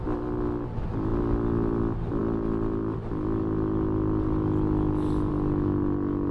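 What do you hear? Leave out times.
Honda Monkey 125's small single-cylinder engine running at road speed with wind on the microphone, faltering with several brief dropouts.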